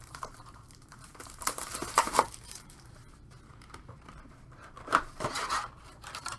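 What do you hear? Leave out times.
Plastic shrink-wrap and a foil trading-card pack crinkling and tearing as a sealed box of Inception baseball cards and one of its packs are opened by hand, in irregular bursts of rustling.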